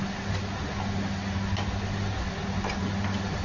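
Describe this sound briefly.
A metal spoon stirring liquid peanut sauce in a nonstick wok, giving a few light scrapes and taps against the pan over a steady low hum.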